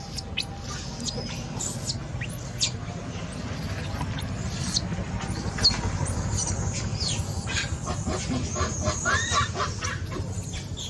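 Macaques squealing: many short, high-pitched squeaks and squeals overlapping, busier in the second half.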